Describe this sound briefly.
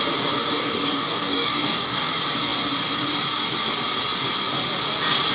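Sawmill band saw running and cutting through a rain tree log: a steady hissing whine with a few held tones.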